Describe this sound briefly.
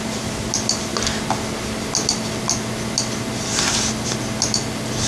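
A handful of sharp, light clicks, several in quick pairs, with a couple of soft hissing noises between them, over a faint steady hum.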